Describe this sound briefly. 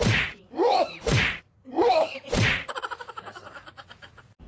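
A man in a coughing fit.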